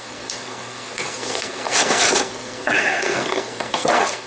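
Plastic game-box insert tray with bagged miniatures being handled and lifted out of a cardboard box: scattered clicks and plastic rustles, with a louder knock at the start and another about four seconds in.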